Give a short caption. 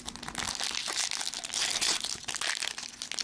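Foil booster-pack wrapper of Pokémon trading cards crinkling and tearing as it is opened by hand.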